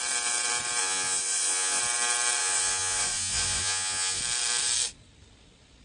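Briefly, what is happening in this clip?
AC TIG welding arc on aluminum.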